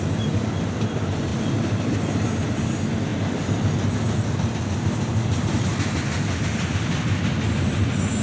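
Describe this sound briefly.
Double-stack intermodal freight cars rolling steadily past: a continuous rumble of steel wheels on rail, with scattered short high clicks and squeals from the wheels.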